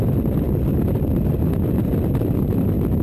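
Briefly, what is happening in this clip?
Mazda MX-5's four-cylinder engine pulling hard at speed with the roof down, its note blended with wind buffeting the open cockpit into a loud, steady low rumble with no clear gear changes.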